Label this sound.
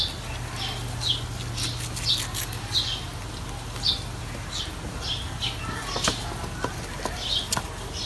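bird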